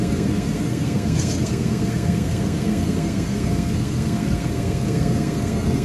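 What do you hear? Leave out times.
Electric blower of an inflatable waterslide running steadily: a low, even hum with a faint steady whine above it.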